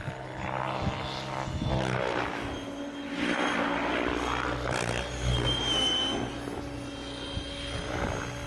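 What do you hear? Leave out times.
Electric Mikado Logo 600 XL model helicopter in flight.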